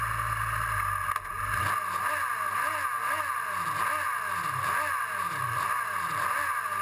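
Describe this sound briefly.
Autocross race car's engine heard from a camera on its bonnet.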